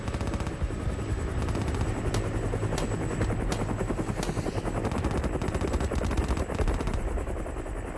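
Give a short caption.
Semi-automatic pistol shots at an outdoor range, fired one after another at an irregular pace through the whole stretch, with more shots going off along the firing line. A steady low rumble lies under the shots.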